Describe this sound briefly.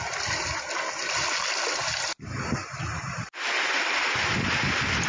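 Shallow river running over stones, with light irregular splashing of water.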